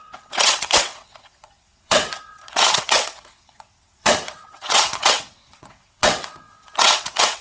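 Nerf Rival Kronos blaster with a K26 upgrade spring, fired five times about two seconds apart. Each shot is a sharp pop, followed by two quick clacks as the slide is primed back and forward for the next round.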